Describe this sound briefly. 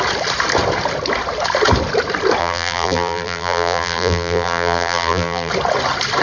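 Water splashing and sloshing in a shallow inflatable pool as feet stride and stamp through knee-deep water, in a quick uneven rhythm of splashes.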